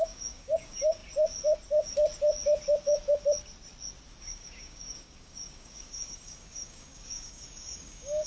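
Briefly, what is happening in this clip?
Night insects chirping steadily.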